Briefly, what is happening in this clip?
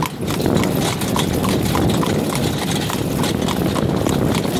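A carriage horse's shod hooves clip-clopping steadily on paving and cobblestones as it pulls the carriage, with people's voices mixed in.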